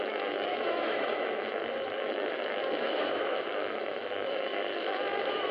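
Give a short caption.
Qodosen SR-286 portable radio's speaker playing a long-wave AM station on 153 kHz (Radio Algérie), heavy with static hiss and the programme faint underneath.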